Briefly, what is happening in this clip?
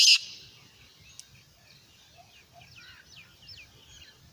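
Black francolin calling.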